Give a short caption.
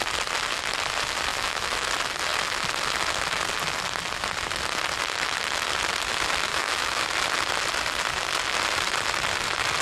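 Steady rain falling, with many separate drops ticking sharply.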